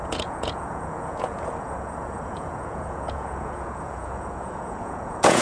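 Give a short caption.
An AR-15 carbine with an 11.5-inch barrel and a Spikes Tactical Barking Spider 2 muzzle brake under a flash suppressor cover firing .223 rounds.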